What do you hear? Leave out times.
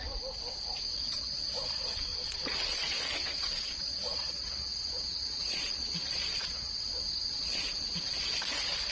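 Steady, high-pitched chirring of insects, crickets or the like, with scattered light rustles and clicks from a small monkey climbing through tree branches.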